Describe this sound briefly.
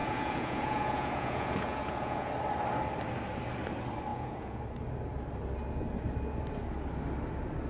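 Heavy-duty tow truck's diesel engine running steadily with a constant whine over its low hum.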